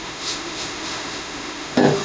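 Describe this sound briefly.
Eggs being beaten fast in a glass bowl.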